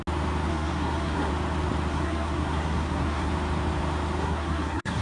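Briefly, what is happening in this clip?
KiHa 66 diesel railcar's engine idling at a standstill.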